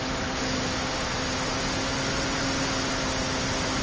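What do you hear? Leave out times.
Freewing P-51D RC warbird's electric motor and propeller running at steady flight throttle, heard from an onboard camera over loud rushing airflow.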